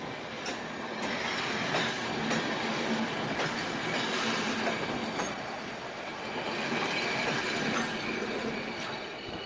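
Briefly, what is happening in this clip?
A Škoda-built electric locomotive and its passenger coaches rolling slowly past, the wheels clicking over rail joints and points.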